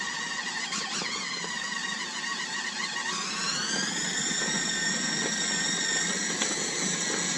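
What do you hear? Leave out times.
KitchenAid 13-cup food processor motor running continuously, chopping and mixing pie crust dough.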